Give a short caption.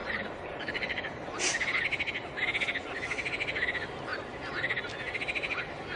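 Frogs calling in a pond chorus.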